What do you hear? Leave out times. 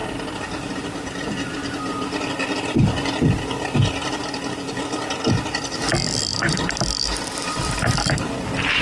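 A spinning reel being cranked while a hooked fish is fought from a kayak, with clicks and knocks from the reel and the kayak.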